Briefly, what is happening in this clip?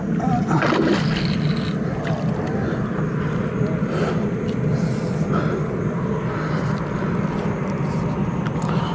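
Steady low rushing noise.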